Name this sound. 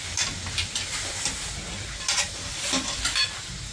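clicks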